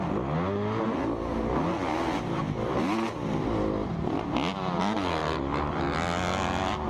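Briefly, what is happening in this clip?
Motocross bike engine heard from on board, its pitch climbing and falling over and over as the rider works the throttle and shifts gears around the track.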